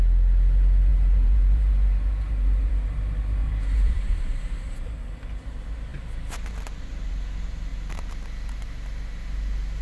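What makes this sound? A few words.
vehicle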